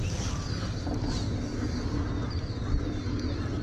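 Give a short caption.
Small birds chirping now and then over a steady low hum.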